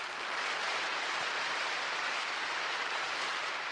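Audience applauding steadily, easing off near the end.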